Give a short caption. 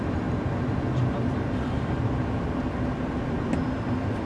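Steady low rumble of a Boeing 737-800 rolling along the ground after landing, heard from inside the cockpit.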